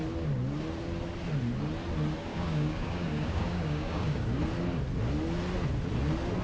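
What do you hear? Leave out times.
Jet ski engine running hard at speed.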